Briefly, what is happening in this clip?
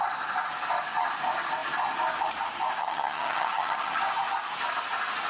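Model steam locomotive sound: the H0 Big Boy's sound decoder plays steady steam hiss and rhythmic chuffing through its small speaker as the locomotive runs with its freight train.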